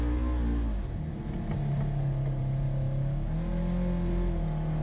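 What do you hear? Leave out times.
Polaris RZR 900 side-by-side's twin-cylinder engine revving up and down over and over as it is driven hard along a dirt and mud trail.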